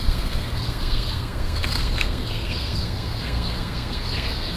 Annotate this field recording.
Birds singing, Traffic Sound, Road corner, Standing under a tree, Hot weather, Sony PCM D50+ Soundman OKM II